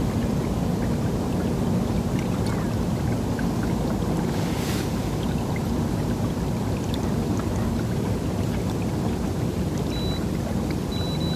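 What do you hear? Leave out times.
A small fishing boat under way on an electric trolling motor: a steady rush and lapping of water along the hull with a faint steady hum.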